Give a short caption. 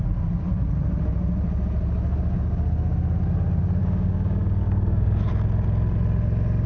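Yamaha V-Star 1300's V-twin engine running steadily at a low cruise, heard from on the bike.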